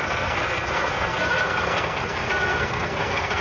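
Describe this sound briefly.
Heavy truck's diesel engine idling steadily.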